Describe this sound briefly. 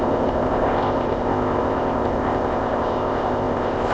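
Sea-Doo personal watercraft running at speed across the water, a steady rush of engine and spray.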